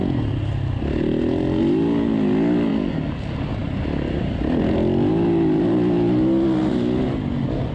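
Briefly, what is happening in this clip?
Yamaha dirt bike's engine heard from on board at race speed, revving up and down over and over as the throttle is worked and the gears are shifted.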